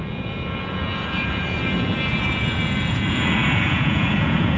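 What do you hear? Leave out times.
A Cessna 501 Citation business jet's twin Pratt & Whitney JT15D turbofans at takeoff power during the takeoff roll. The engines give a whine of several high tones over a low rumble, growing steadily louder as the jet rolls closer.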